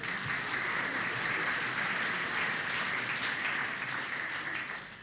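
Concert audience applauding after a monologue ends, heard on an old cassette recording. The applause swells within the first half-second, holds steady and loud, then dies away near the end.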